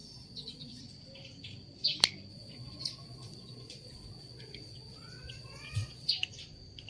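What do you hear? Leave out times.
A kitten crunching dry kibble from a plastic dish, in irregular crisp chews and clicks, a few much louder than the rest. Birds chirp faintly in the background, over a steady high-pitched whine.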